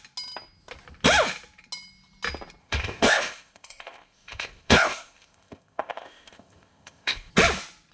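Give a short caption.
Pneumatic impact wrench in short trigger bursts, hammering out the bolts that hold a twin-disc clutch assembly together.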